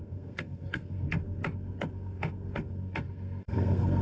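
Knife chopping, nine even strokes at about two and a half a second. A steady engine hum comes in near the end.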